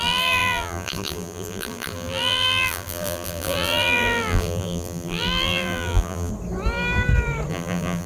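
Kitten meowing repeatedly: about six faint calls, each rising then falling in pitch. There are a few sharp clicks between the first two calls.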